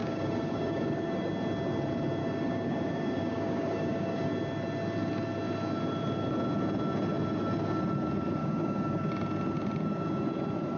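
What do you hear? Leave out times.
Airbus helicopter's turbine engine and rotor running, heard from inside the cabin: a steady whine of several held tones over a dense rumble.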